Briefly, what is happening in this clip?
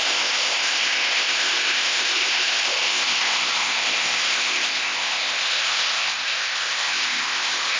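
HO scale model passenger train running on its track: a steady hiss and whir of the small wheels and motor.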